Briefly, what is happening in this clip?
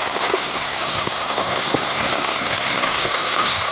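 Cubed potatoes and mushrooms sizzling in hot oil in a cast-iron skillet.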